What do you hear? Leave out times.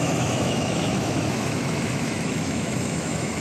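Road traffic with diesel buses passing.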